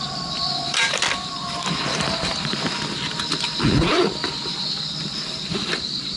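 A metal camera tripod being packed up: a sharp cluster of clicks and clatter about a second in, then a dull thump and rustle around four seconds as gear is set down on the leaf-covered ground. A steady high insect drone runs underneath.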